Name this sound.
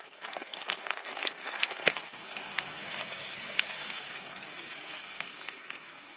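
bicycle tyres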